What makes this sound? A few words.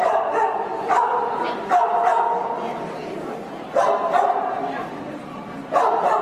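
dog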